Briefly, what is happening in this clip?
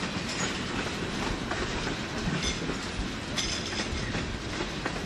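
Freight train cars rolling past at speed: a steady rumble of steel wheels on rail, with the wheels clacking over rail joints.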